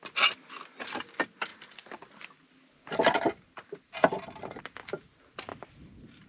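A hiker's footsteps on bare rock slabs while climbing: an uneven run of sharp clicks and knocks, with a few louder scuffing steps.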